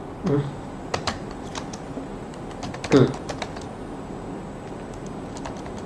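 Typing on a computer keyboard: scattered, irregular key clicks, with a man's short 'hmm' twice.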